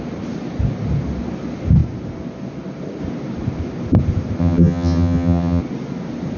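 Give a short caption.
A marker working on a whiteboard: a few dull, low knocks as it is pressed and tapped against the board.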